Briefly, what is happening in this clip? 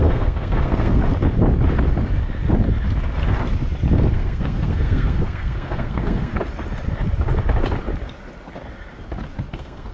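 Wind rushing over the camera microphone and knobby mountain bike tyres rolling fast over a dry dirt trail, with the bike rattling and jolting over roots and bumps.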